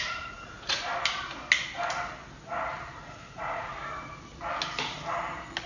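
Sharp clicks from the switch of a handheld rechargeable spotlight being pressed as its beam is switched on. A string of short repeated calls, about one a second, runs in the background.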